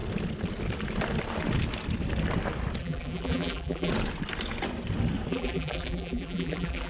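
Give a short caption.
Mountain bike riding down a dirt singletrack: a loud steady rush of wind on the microphone mixed with tyre noise and the bike's rattling.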